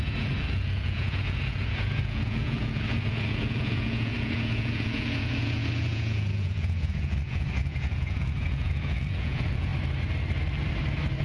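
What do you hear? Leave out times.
Classic cars and police motorcycles driving past slowly one after another in a cruise procession, their engines running with a loud, steady low rumble.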